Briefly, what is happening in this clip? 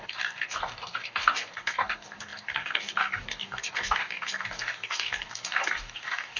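Pieces of pork skin deep-frying in a pan of hot oil.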